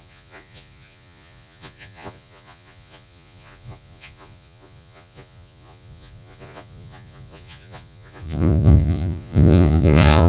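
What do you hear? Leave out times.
Light rain outdoors: scattered drip ticks over a faint low hum.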